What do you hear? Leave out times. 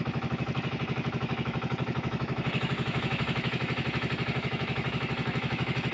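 Fishing boat's engine running steadily while the boat travels slowly.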